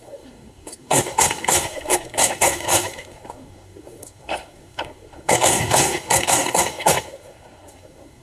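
Sewing machine stitching in two short runs, each a quick, even clatter of stitches lasting about two seconds: one about a second in, the other just past the middle. It is sewing a narrow line of stitching close to a neckline edge.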